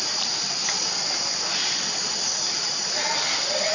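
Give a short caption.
Steady, shrill insect chorus, one high drone holding without a break. A few short clicks cut through it.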